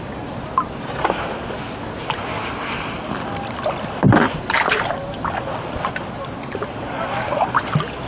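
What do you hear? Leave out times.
Kayak paddle strokes, the blades splashing in and out of the water beside the hull, with water sloshing in between. The splashes and knocks come at uneven intervals.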